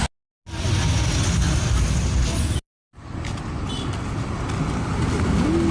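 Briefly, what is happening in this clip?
Street traffic: cars and motorbikes driving past with steady engine and tyre noise, and people's voices in the background.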